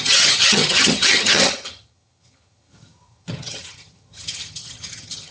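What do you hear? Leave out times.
Cordless impact driver with a Phillips bit driving a screw into the table's wooden playing field.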